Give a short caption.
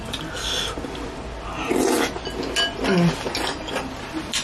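Close-miked mouth sounds of a person chewing a mouthful of ramen noodles: wet smacks and sharp clicks.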